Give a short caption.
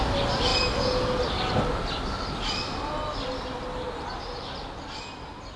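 Birds chirping and calling over a steady outdoor hiss, the whole ambience fading out gradually.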